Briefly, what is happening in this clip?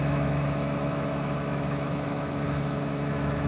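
Diesel power pack of a 16-axle self-propelled modular transporter running steadily as the transporter creeps forward carrying a 220-tonne heat-recovery steam generator module. There is a constant engine drone that swells and eases slightly, with a steady higher whine above it.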